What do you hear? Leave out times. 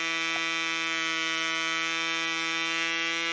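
PAW 1.49 cc two-stroke model diesel engine turning an 8x4 propeller, running flat out as a steady buzz.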